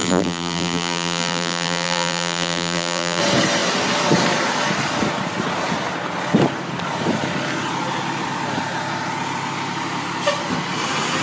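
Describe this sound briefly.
Heavy fire rescue truck running as it pulls out and rolls past.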